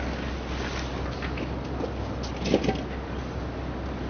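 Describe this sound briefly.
Quayside ambience: a low steady hum with scattered light clicks, knocks and rustles.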